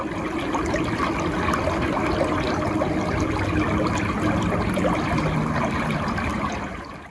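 Small woodland brook flowing, a faint steady rush and trickle of water that fades in and out.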